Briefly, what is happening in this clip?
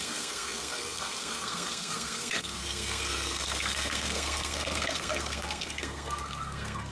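Ginger, garlic, onion, tomato and dried anchovies sautéing in oil in a pan: a steady sizzle, with stirring and a few sharp knocks of a utensil against the pan.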